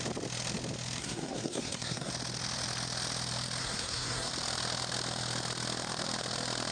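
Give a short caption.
Piston engine and propeller of a Cessna high-wing single-engine light aircraft running steadily on the ground before take-off.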